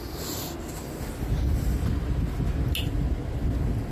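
Handling noise: low, uneven rubbing and bumping that grows louder about one and a half seconds in, with a single sharp click about three seconds in.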